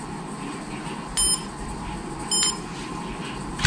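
DPM-816 coating thickness gauge beeping twice, short high beeps about a second apart, as it is held to a test piece. A soft low thump follows just before the end.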